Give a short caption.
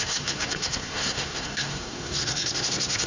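Cloth patch rubbing over a Smith & Wesson M&P Shield pistol, wiping excess oil off the slide and frame in quick back-and-forth strokes.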